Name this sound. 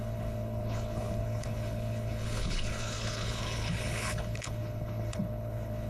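fishing reel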